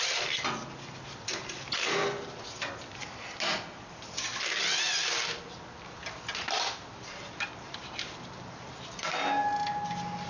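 Metal clicks and clinks of tool work on a small engine's carburetor, with a cordless power driver running for about a second midway. Near the end a metal part clinks and rings, the tone fading.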